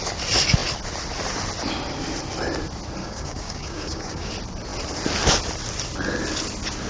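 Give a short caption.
Door zip of a Quechua Quick Hiker Ultralight 2 tent being undone by hand, with the quiet rustle of the polyester flysheet door being pulled back.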